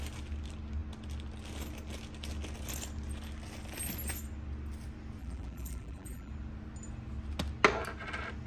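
Small metal tool parts and washers clinking and rattling as they are handled, with one sharp metallic clink about seven and a half seconds in. A low steady hum runs underneath.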